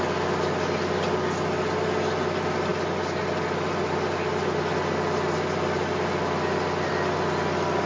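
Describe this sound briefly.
Case IH 1455 XL tractor's six-cylinder diesel engine running steadily under ploughing load, heard from inside the cab.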